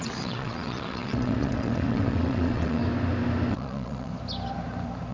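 A steady low engine hum, like a vehicle, that comes in about one and a half seconds in and stops abruptly just before four seconds. Short high bird chirps are heard near the start and once near the end.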